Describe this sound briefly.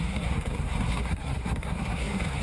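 Steady loud rumbling roar of the Formula Rossa roller coaster at speed.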